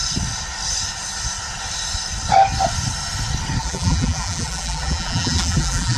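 Great Western Railway Small Prairie 2-6-2 tank engine working a passenger train at a distance: a steady low rumble with faint, recurring steam hiss. A little before halfway comes a short, loud two-part tone, the loudest thing heard.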